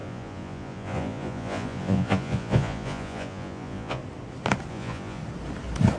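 Scattered rustles and soft knocks of a kitten rolling over and pawing at the sides of its padded fabric cat bed, starting about a second in and dying away near the end.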